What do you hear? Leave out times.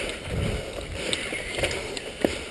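Downhill mountain bike clattering and rattling over rocks, roots and a wooden boardwalk, with irregular sharp knocks from impacts over a low rumble of tyre and wind noise.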